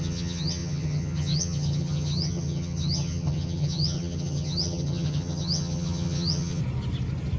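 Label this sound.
bird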